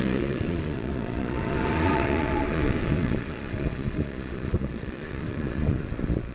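Double-deck electric passenger train running past and moving away: a steady rumble of wheels on rail with a faint motor whine, then scattered sharp knocks as the sound eases off in the second half.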